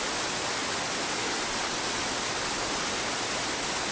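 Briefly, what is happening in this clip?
Waterfall and stream, a steady, even rush of falling water.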